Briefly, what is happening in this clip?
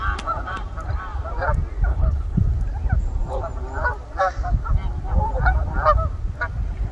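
A flock of Canada geese honking, with many short calls overlapping continuously over a low rumble.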